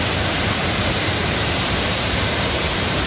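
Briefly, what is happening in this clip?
A tall waterfall rushing: a steady, even wash of noise with no breaks.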